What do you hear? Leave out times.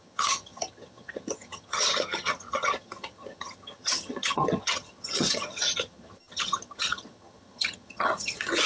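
A person biting and chewing meat off a large roasted bone, close to the microphone.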